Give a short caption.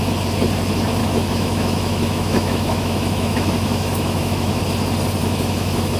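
Steady low hum of a diesel train's engine, with no rail clatter.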